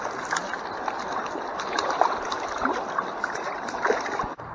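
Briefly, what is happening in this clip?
Shallow stream water rushing and sloshing close by.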